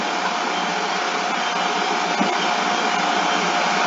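Steady hiss of background noise with a faint, even tone running through it, and no speech.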